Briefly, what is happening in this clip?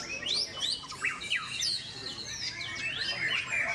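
Caged white-rumped shamas singing at once: a loud, dense chorus of overlapping clear whistles and quick rising and falling sweeps, with no pause.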